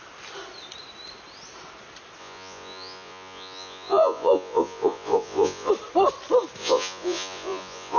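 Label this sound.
animal call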